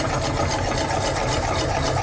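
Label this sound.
meat grinder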